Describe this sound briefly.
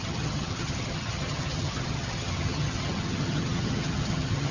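Steady rain falling.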